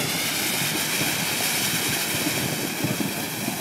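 Ground fountain firework steadily hissing as it sprays sparks.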